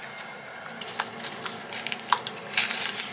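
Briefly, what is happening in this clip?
Sliced pork and cabbage sizzling steadily in a frying pan as they are stir-fried with a wooden spatula.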